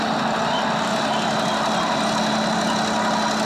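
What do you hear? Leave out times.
Diesel engine of a vintage Caterpillar D9 crawler tractor labouring under load as it tows a wheeled scraper: a loud, steady engine drone whose pitch sags a little and recovers.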